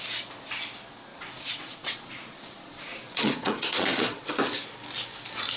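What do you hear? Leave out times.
Scattered light clicks and taps of hand work on a door lockset.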